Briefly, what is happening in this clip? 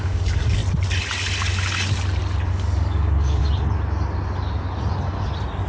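Water trickling from an outdoor garden tap, over a steady low rumble.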